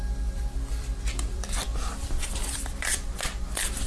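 Tarot cards being shuffled by hand: a series of short, crisp papery snaps that start about a second in and come faster toward the end.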